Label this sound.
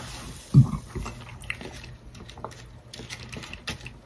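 soda can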